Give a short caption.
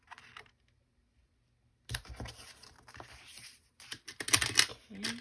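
Paper card stock being handled and slid about on a craft table, heard as several short, sharp rustles and scrapes.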